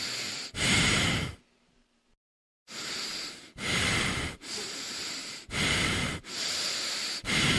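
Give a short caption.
A person breathing heavily inside a tiger costume head.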